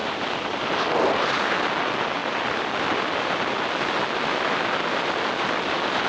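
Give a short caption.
Wind rushing over the microphone of a camera on a moving motorcycle, a steady noisy rush with the bike's road noise under it, swelling and easing.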